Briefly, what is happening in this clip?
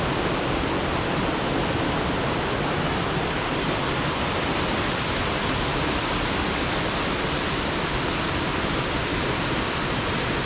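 Steady rush of falling and flowing water from a waterfall and stream, an even hiss that holds unchanged throughout.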